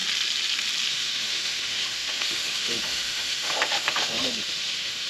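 Fish frying in hot oil in a pan: a steady sizzle with scattered small crackles.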